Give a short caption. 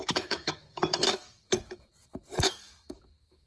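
Irregular sharp knocks and metallic clinks from the recording phone being handled and propped up against something next to metal tools and parts.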